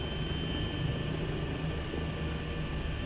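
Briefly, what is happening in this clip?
Bell 429 twin-turbine helicopter heard from inside its cockpit on approach to land.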